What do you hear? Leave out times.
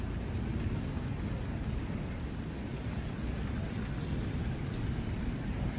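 Steady city traffic on rain-wet streets, with rain falling.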